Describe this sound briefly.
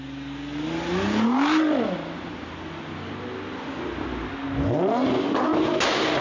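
Nissan GT-R's twin-turbo V6 on an Armytrix exhaust.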